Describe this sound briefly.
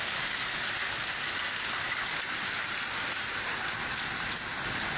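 Heavy hail of large hailstones hitting the house's roof and the ground outside, a loud, steady din of countless impacts with no let-up.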